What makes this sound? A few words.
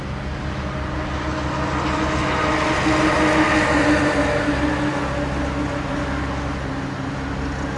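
ship engine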